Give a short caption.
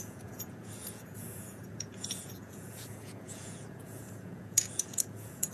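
Light clicks and clinks of small metal jigsaw parts being handled and fitted together, a shaft being slid into its cast aluminium housing.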